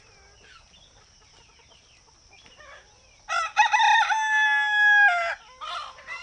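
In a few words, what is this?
chicken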